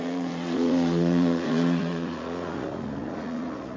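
Piper Seneca's twin Continental TSIO-360 engines and propellers running as it flies overhead, loudest about a second or two in. After that the pitch drops a little and the sound fades as it moves away.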